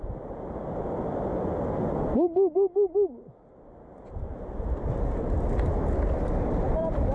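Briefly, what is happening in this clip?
Mountain bike rolling over a dirt and gravel trail, with wind rumbling on the helmet or handlebar camera's microphone.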